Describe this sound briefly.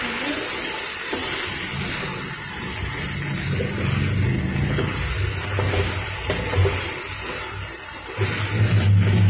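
Brinjal pieces and soaked dried mango (mango vathal) sizzling in hot oil in a steel kadai and being stirred with a spatula. A few knocks come first.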